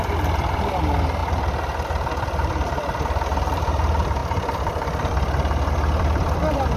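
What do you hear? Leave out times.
Massey Ferguson 260 tractor's three-cylinder diesel engine idling steadily.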